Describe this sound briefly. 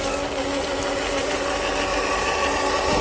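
Radio-controlled scale crawler truck's electric motor and geared drivetrain whining as it drives.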